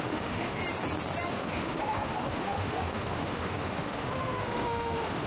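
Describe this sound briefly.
Steady rain falling on a tarp canopy and the wet ground around it.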